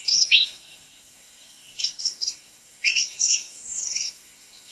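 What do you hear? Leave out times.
Songbirds singing: varied short chirps, rapid trills and quick whistled phrases.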